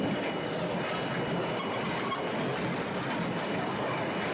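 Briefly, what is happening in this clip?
R42 subway car standing at the platform with a steady electrical hum.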